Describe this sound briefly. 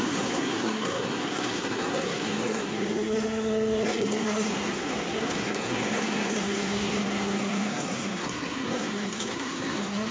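Recorded Tiger I tank engine played back as a model tank's engine sound: a heavy engine running steadily, its revs rising and falling a few times.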